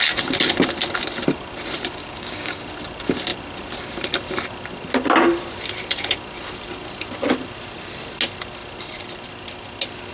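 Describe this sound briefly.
Scattered metallic clicks and clinks from handling an ATV pull-start recoil assembly as it is put back together, beginning with a socket tool on the reel's center bolt.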